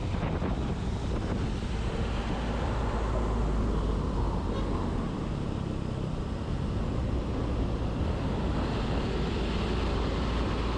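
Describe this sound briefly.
Wind buffeting the microphone of a chest-mounted GoPro on a mountain bike descending a wet road, a steady loud rush with heavy low rumble, mixed with tyre and road noise from the wet surface.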